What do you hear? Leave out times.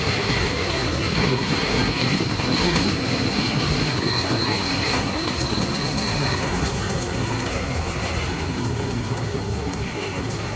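Pull-type John Deere 360 combine running while threshing, its threshing machinery mixed with the towing tractor's diesel engine, heard up close from the grain tank.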